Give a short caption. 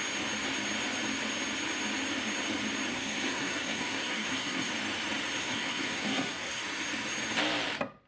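Cordless drill boring into a steel door frame.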